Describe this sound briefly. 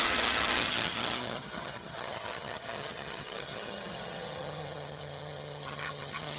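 BMW E36 325is's straight-six engine pulling hard around a racetrack.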